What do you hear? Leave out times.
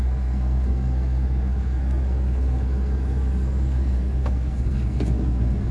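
Steady low rumble of a vehicle driving, heard from inside the moving vehicle: engine and road noise.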